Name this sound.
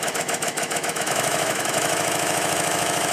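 model steam engine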